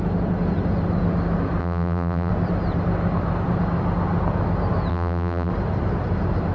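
Steady low hum, even and unchanging, with a few faint short high chirps above it.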